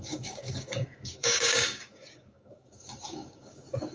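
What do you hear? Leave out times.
Metal palette knife scraping excess acrylic paint off the edge and underside of a canvas, in uneven bursts of rasping strokes.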